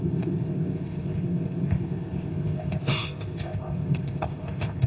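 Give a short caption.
Airliner cabin noise while taxiing.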